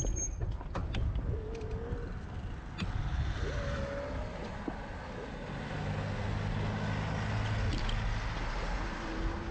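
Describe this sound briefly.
Wind buffeting the microphone of a GoPro on a moving bicycle, a rough, gusting rumble throughout.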